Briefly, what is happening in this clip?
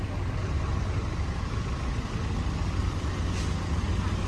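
Busy city-street ambience: a steady rumble of road traffic, with cars, taxis and city buses running slowly close by and passers-by talking indistinctly.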